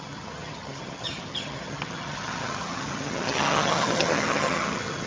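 A road vehicle passing by, its tyre and engine noise swelling to a peak about four seconds in and then fading, over steady outdoor background noise, with a few short chirps a little earlier.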